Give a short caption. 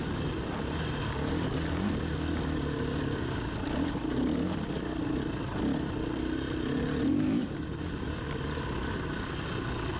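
Racing vehicle engines running and revving, their pitch rising and falling.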